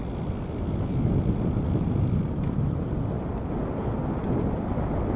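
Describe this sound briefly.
Wind buffeting the microphone as a bicycle rolls along a paved path: a steady low rumble.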